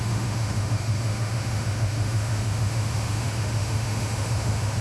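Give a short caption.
1970 Pontiac GTO's 455 cubic-inch V8 idling steadily, with an even pulse from the firing.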